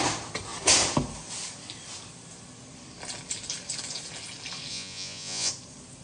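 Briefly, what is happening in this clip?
Kitchen handling sounds: a metal pot and dishes being moved and set down, with scattered knocks and clinks.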